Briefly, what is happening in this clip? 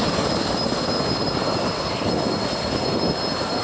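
Erickson S-64 Air-Crane heavy-lift helicopter running on the ground, its turbine engines giving a steady high-pitched whine over the loud rush of the turning main rotor.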